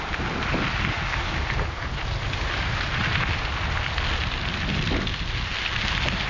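Wind buffeting the microphone of a camera on a moving bicycle, a steady heavy rumble, over the rush of tyres on a gravel trail.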